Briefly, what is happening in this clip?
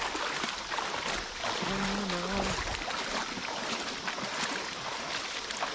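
River rapids: shallow water rushing over a gravel bed, a steady hiss of moving water.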